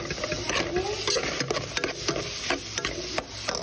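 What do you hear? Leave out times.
Seasoned ground beef sizzling in a metal pot while a metal spoon stirs it, scraping and clinking against the pot.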